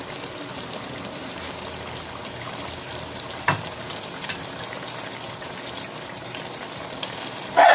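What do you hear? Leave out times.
Beef and marinade sauce simmering in a frying pan, a steady low bubbling hiss.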